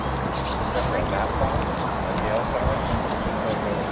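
Horse's hoofbeats at a trot on sand footing, with a voice faintly behind.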